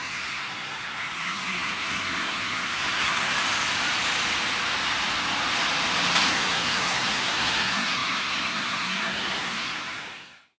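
Road traffic on a busy street: cars and a lorry driving past, with tyre and engine noise that swells in the middle and cuts off near the end.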